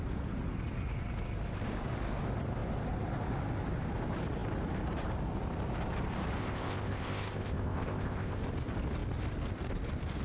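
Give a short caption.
Rental go-kart engine running under throttle, its note rising and falling through the corners, under heavy wind buffeting on the kart-mounted camera's microphone.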